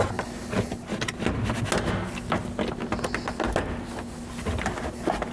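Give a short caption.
Plastic retaining clips of a vehicle's interior quarter trim panel snapping free as the panel is pried and pulled loose: a run of sharp clicks and knocks.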